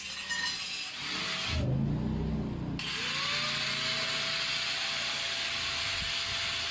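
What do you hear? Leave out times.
Electric power tool running continuously as it cuts or works material.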